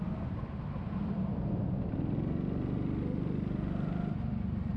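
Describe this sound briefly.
Onboard rental go-kart engine running steadily while the kart is driven round the track, its pitch rising and falling a little with the throttle.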